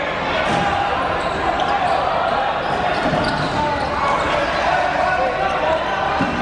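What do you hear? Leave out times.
Dodgeball players shouting and calling out over one another, with dodgeballs repeatedly bouncing on the hardwood gym floor and hitting players, all echoing in a large hall.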